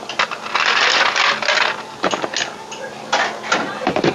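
Ice cubes dropped into a plastic blender jar of milk, clattering against the jar and each other in a quick run of clicks and knocks, loudest about a second in.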